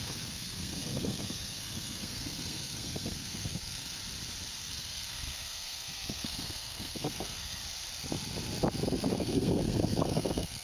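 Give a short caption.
Steady rushing hiss of wind on the microphone.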